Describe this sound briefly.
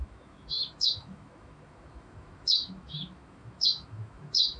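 Small birds chirping: short, separate chirps, often in quick pairs, scattered irregularly throughout, over a faint steady hiss.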